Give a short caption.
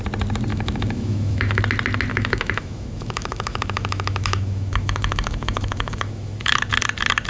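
Custom mechanical keyboard with Gateron Black Ink linear switches on an aluminium plate and GMK keycaps, typed on in fast runs of keystrokes broken by short pauses.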